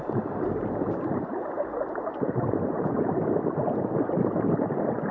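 Steady gurgling, churning water.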